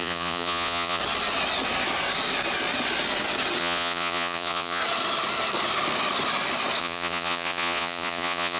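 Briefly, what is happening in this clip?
Small electric gear motor of a cardboard RC toy truck whirring steadily as it drives, with its cardboard wheels rolling over paving tiles.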